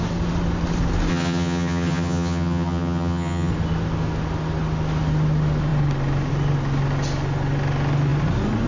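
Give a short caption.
Alexander Dennis Enviro200 bus heard from inside the passenger saloon while driving.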